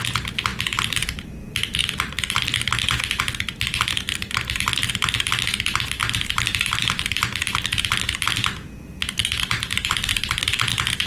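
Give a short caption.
Fast, continuous typing on a Navi60 60% mechanical keyboard with Tangerine linear switches in an O-ring-mounted aluminum plate and GMK keycaps, broken by a few short pauses. The keystrokes sound muted, which is put down to the switches being a little over-lubed.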